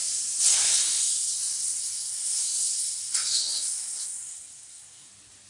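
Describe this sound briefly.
Broccoli sizzling in a little bubbling water in a hot steel wok, stirred with a metal wok spatula: the hiss swells and fades with each stir, with a few sharp clinks and scrapes of steel on the wok.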